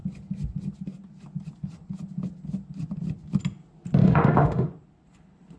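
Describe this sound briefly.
Screwdriver working a small screw on a Suzuki LT185 carburetor's float bowl: a run of light metal clicks and scrapes.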